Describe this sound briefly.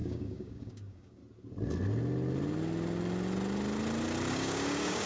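A car engine starts up and runs.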